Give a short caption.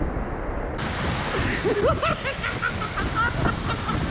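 Waterfall up close: a steady rush of falling water and spray, with wind buffeting the microphone.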